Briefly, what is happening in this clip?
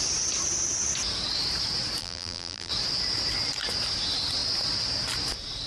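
Steady high-pitched drone of crickets.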